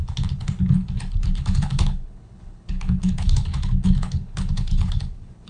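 Computer keyboard typing: a quick run of key clicks, a short pause a little over one and a half seconds in, then a second run of clicks.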